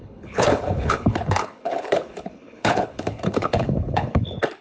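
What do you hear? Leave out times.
Kitchen bowls being handled: an irregular run of knocks and clinks as dishes are shifted and picked out, with short pauses between.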